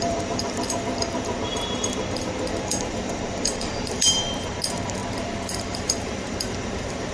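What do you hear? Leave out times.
Pop Rocks popping candy crackling in a mouth: sparse, irregular little pops and snaps.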